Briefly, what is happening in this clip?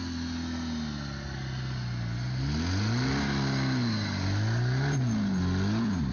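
Off-road trial vehicle's engine running at low revs.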